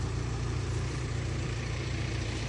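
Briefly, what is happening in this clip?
JCB 3DX backhoe loader's diesel engine running steadily as the machine travels with a load of concrete blocks in its clamp attachment.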